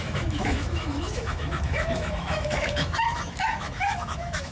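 American pit bull terrier panting quickly and whining, with a run of short rising whines about two and a half to three and a half seconds in.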